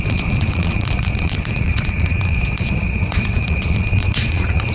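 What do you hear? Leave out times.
Bonfire of dry brush and small Christmas trees burning, crackling under a low rush of flame.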